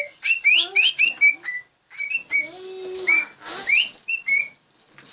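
Budgerigar chirping: a quick run of short, high chirps that sweep up and down, a brief pause a little past one and a half seconds in, then more scattered chirps.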